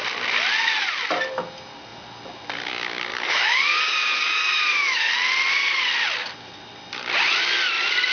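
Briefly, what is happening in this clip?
Electric hand drill boring a 3/8-inch bit through a wooden stock.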